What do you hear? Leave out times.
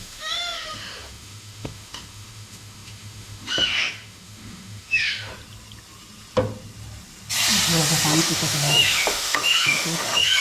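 A steel spoon stirring and scraping chopped onions and garlic frying in oil in a stainless steel kadhai, in repeated strokes.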